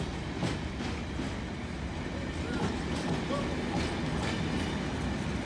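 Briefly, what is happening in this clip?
Colas Rail Class 37 diesel locomotives passing with a test train: the English Electric V12 engine's low rumble builds as the leading loco draws near and passes.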